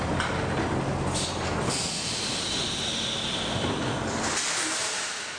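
Vintage New York subway train of R17, R33 and R36 cars rolling slowly along an elevated track with a steady low rumble. A loud hiss comes from the train from about a second in and stops about five seconds in.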